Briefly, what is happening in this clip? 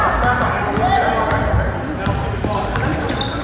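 A basketball dribbling and bouncing on a hardwood gym floor during play.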